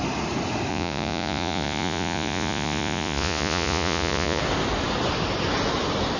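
River water rushing over rocks and a weir, a steady loud rush that grows a little louder a little past three seconds in.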